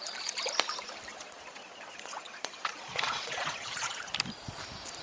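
Lake water lapping and trickling at the shore, with scattered light clicks. From about halfway through, soft footsteps on a gravel beach join in.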